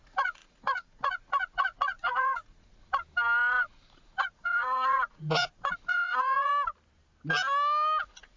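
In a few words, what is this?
goose call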